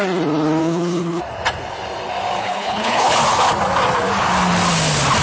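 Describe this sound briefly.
Rally car engines revving hard on a gravel stage, the pitch climbing and dropping again and again with throttle and gear changes.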